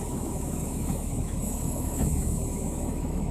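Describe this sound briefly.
Scania 6x6 timber truck's diesel engine running steadily to drive its hydraulic loading crane while the crane lifts a Hüttner trailer off the truck bed and lowers it. A steady hydraulic hiss runs under the engine.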